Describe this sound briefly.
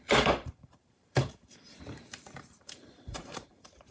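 Glossy trading cards being handled and shuffled by hand: scattered soft clicks and rustles of card stock.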